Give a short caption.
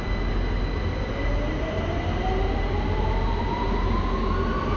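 London Underground Victoria line train heard from inside the carriage as it gathers speed.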